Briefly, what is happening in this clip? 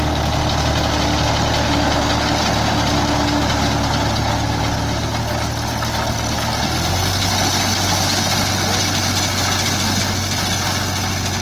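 Vintage tractor engine running steadily under load as it pulls a binder cutting wheat.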